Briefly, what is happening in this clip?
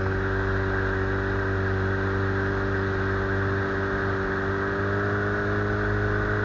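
Outboard motor running steadily, driving an inflatable boat.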